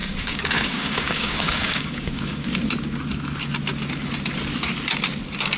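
Dry grass rustling and light metallic clicks as a body-grip trap is handled at ground level, with a sharper click about four and a half seconds in.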